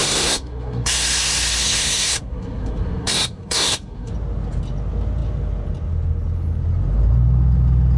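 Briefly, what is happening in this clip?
Air hissing out of a 1989 Chevy Suburban's air bag suspension as the bags are let down to the soft setting.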